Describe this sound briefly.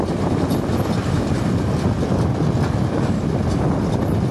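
Fendt 942 tractor running under load while it pulls a working Massey Ferguson 2290 large square baler through straw, the tractor's engine mixed with the clatter of the baler.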